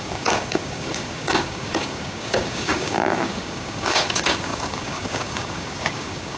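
Small cardboard box being opened by hand: a series of sharp clicks and taps from the flaps and inner tray, the loudest about four seconds in, with a short scraping rustle about three seconds in.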